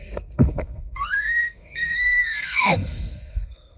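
A high-pitched squealing scream in a voice, about a second and a half long. It rises, holds, and then drops steeply in pitch at the end.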